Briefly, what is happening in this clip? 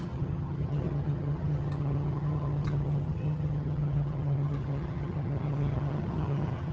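Occasional sharp metallic clicks from an Allen wrench on a bicycle's mechanical disc brake caliper as it is unbolted from the fork, over a steady low background rumble.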